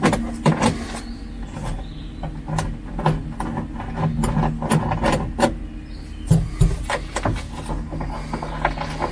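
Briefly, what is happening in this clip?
A wrench working loose the rear-seat mounting bolts in a car's steel floor pan: irregular metal clicks and clinks.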